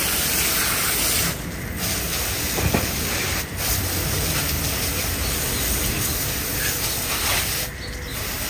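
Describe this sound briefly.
Garden-hose pistol-grip spray nozzle spraying water onto a fish on a wooden cutting board, rinsing it: a steady hiss of spray and splashing in long bursts with short breaks.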